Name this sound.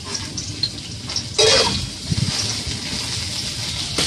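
frying food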